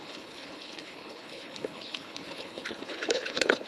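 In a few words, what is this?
bicycle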